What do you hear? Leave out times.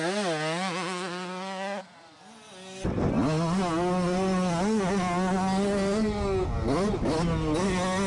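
Motocross bike engines revving hard, the pitch rising and falling with throttle and gear changes.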